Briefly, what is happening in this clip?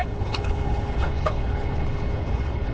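Diesel engine of a Vossloh G 1206 locomotive running steadily under the cab with a deep drone.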